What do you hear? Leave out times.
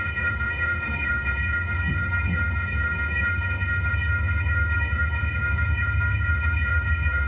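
Railway level-crossing warning bell ringing in rapid, evenly repeated strokes.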